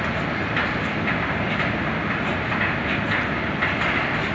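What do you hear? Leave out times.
Machinery running steadily with a dense, continuous rattle and clatter.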